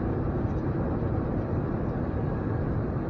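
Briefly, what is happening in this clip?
Steady rushing noise in the cockpit of an Embraer E175 jet on approach: airflow past the flight deck with the drone of the engines beneath it.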